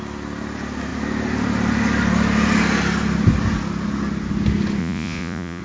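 A motor vehicle's engine passing by, growing louder to a peak about halfway through and then fading away. A couple of soft low thumps come near the middle.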